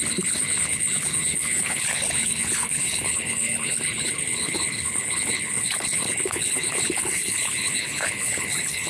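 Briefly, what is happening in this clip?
A steady chorus of frogs calling from waterlogged ground after heavy rain, with a few short splashes and rustles as a hand feels through shallow water among grass stems.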